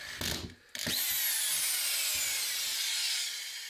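Cordless drill-driver driving a screw through plasterboard into a wooden batten behind it: a short burst about half a second in, then a run of about three seconds from a second in, its motor whine falling steadily in pitch before it stops near the end.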